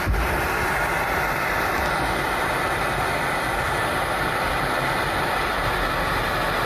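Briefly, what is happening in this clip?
Hand-held propane torch burning steadily, an even hiss with no change in level.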